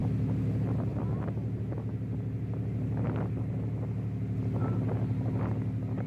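A boat's engine drones steadily with a stack of low tones, over the rushing and splashing of its wake churning alongside the hull.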